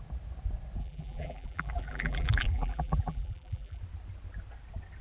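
Underwater sound through a camera housing on a speargun: a steady low rumble of water moving against the housing, with a burst of bubbling, crackling clicks about one and a half to two and a half seconds in.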